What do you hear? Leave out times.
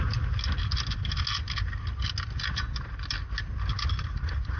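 Metal carabiners and quickdraws clinking and jangling against the steel hangers and rings of a two-bolt climbing anchor as they are handled, in many irregular light clicks with one louder clink late on, over a low rumble.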